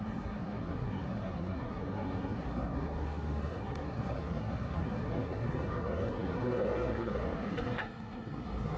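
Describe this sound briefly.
Street traffic, with cars and buses running and a vintage electric tram drawing near.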